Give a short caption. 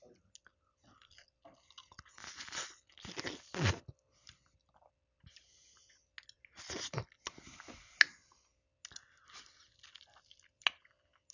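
Close-up eating sounds of crispy fried chicken: crunchy bites and chewing come in several short bursts, with small wet mouth clicks between them.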